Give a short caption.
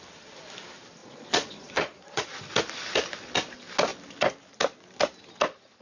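Stinging nettle stems being chopped with a blade onto a wooden board.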